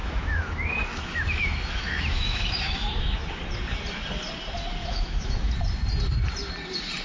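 Outdoor background noise with a low steady rumble, and a few short bird chirps, most of them about half a second in.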